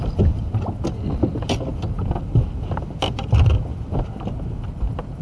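Scattered knocks, thumps and small clicks of feet and fishing gear on a bass boat's deck while a hooked fish is played on rod and reel. The loudest thump comes about three seconds in.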